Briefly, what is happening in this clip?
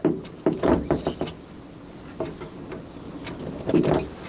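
Scattered light clicks and knocks of handling as ESR meter test probes are pressed onto capacitor leads on a TV circuit board for an in-circuit test.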